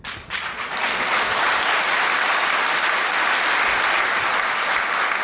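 Audience applauding: many hands clapping that swell up within the first second, hold steady, and ease off slightly near the end.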